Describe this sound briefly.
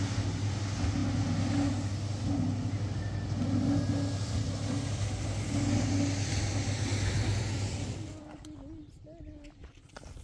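Small drum concrete mixer running: a steady, loud motor hum with a repeating churning pulse as the drum turns.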